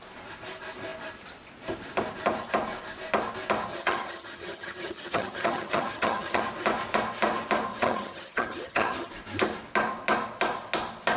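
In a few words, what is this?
woodworking tool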